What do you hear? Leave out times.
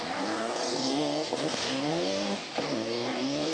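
Rally car engines revving hard through the gears, several cars in turn, including a Ford Escort Mk2. Engine pitch climbs and falls with each gear change.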